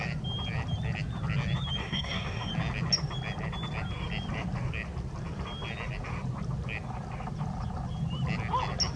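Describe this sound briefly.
Gadwall duck calls: many short calls repeated in quick runs, with four sharp, louder clicks among them.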